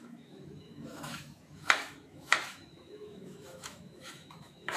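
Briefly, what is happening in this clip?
A knife cutting fruit into pieces, about nine short, sharp, irregular strokes that often come in quick pairs.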